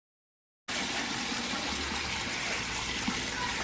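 Kitchen faucet running a steady stream of water onto blueberries in a colander, rinsing them; the water starts about a second in.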